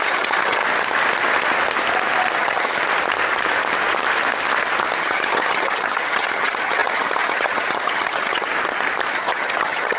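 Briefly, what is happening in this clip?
A concert band's last chord dies away in the hall's reverberation.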